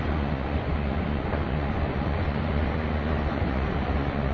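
Steady low rumble and hiss: wind buffeting the microphone over the sound of the cruise ship Explorer Dream passing close by.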